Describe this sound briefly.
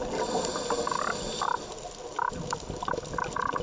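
Scuba diver breathing through a regulator underwater.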